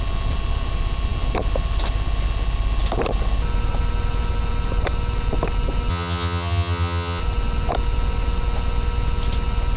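Steady electrical hum with several high, steady whining tones over it, broken by a handful of short sharp clicks; the loudest click comes about three seconds in.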